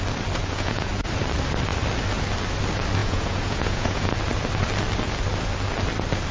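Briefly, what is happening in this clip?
Steady hiss with a low hum underneath and a few scattered sharp clicks: the noise of an old archival film soundtrack carrying no program sound.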